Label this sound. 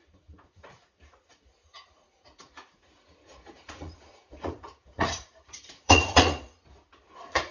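grip handle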